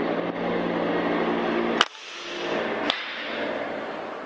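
A single sharp crack of a PCP air rifle shot about two seconds in, with a second, weaker click about a second later. A steady machinery hum with several fixed tones runs underneath.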